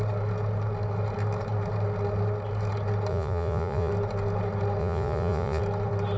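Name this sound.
wind noise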